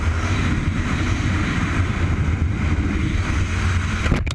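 Steady rush of wind and engine drone from a sport motorcycle travelling at highway speed, heard from a camera mounted on the bike. It cuts off sharply about four seconds in, followed by a few short clicks.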